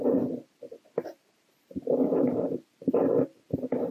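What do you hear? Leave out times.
Montblanc Le Petit Prince fountain pen with a fine nib scratching across notebook paper while writing Korean characters: short bursts of pen strokes broken by brief pauses between characters.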